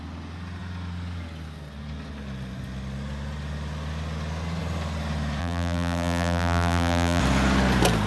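Off-road SUV engine running under load as the vehicle is driven up the dirt track toward the listener, growing steadily louder, with one sharp knock near the end.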